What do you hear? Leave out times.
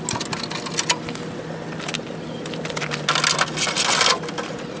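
A dense run of rapid, irregular clicks and ticks from a ratchet and hand tools working the plastic grille's screws and clips, sped up in a time lapse.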